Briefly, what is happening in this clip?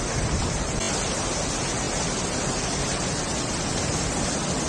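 Heavy rain pouring down.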